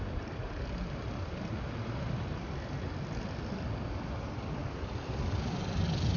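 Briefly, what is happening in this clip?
Motorcycle riding through city traffic, heard from the rider's seat: steady engine and road noise among passing cars.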